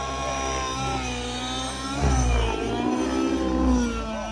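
Nitro-fuelled RC model helicopter's glow engine and rotor running in flight, the pitch rising and falling as it manoeuvres, with a surge of low rumble about two seconds in.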